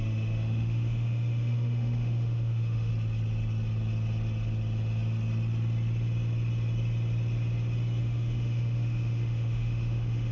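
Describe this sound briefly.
Steady in-cab drone of a Dodge Ram pickup driving at a constant road speed: a low, even engine and road hum with no revving.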